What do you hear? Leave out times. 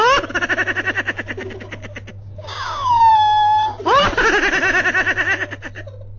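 Loud laughing in rapid ha-ha pulses, broken by several high whooping cries that slide up and down in pitch.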